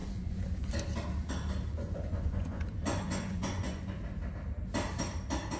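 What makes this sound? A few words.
bonsai wire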